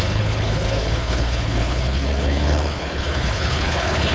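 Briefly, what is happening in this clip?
LeeBoy 8515B asphalt paver's diesel engine running steadily at close range, a strong low drone.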